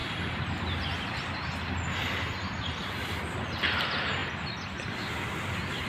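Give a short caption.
Steady outdoor background noise of distant road traffic, with a few faint bird chirps now and then.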